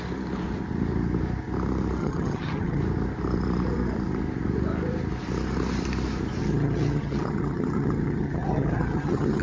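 Domestic cat purring steadily while being scratched under the chin, a low rumble with brief dips every second or two.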